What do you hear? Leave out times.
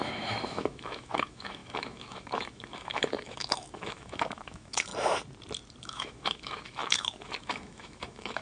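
Close-miked eating sounds: a person biting and chewing naan dipped in curry, with crunchy bites and irregular chewing throughout.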